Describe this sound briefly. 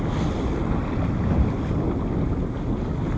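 Wind buffeting the microphone on a small motorboat moving slowly, with the boat's engine and water running beneath as a steady rumble.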